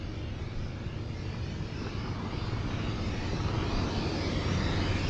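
Light aircraft engine running with a steady low hum, growing steadily louder as the plane approaches.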